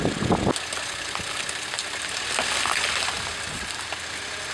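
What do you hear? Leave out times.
A car tyre rolling slowly over small objects laid in a row, first plums, squashing and cracking them with sharp pops and a stretch of dense crunching, over the car's idling engine.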